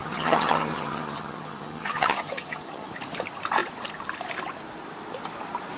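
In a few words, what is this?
water splashing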